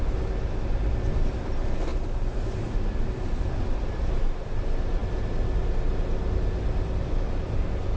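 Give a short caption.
Scania R410 truck's 13-litre six-cylinder diesel engine running under way with road noise: a steady low drone with a faint, even whine above it.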